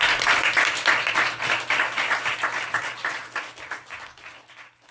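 Applause, many hands clapping, dying away steadily over about four seconds to silence.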